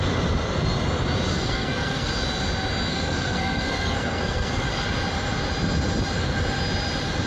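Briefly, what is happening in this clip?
Boeing 737-800's twin CFM56-7B turbofan engines running at taxi power: a steady jet whine with several high tones over a rushing roar.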